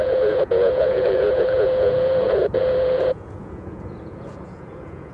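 Airband radio transmission from a scanner, narrow and tinny with a steady tone running through it. It breaks up twice for an instant and cuts off about halfway through, leaving quieter background noise.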